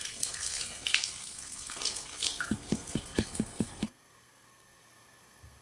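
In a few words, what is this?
running water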